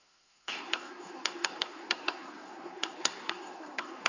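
Chalk on a blackboard as an equation is written: a run of sharp, irregular taps and short scratches over a faint steady room hum. The sound cuts out entirely for about the first half-second.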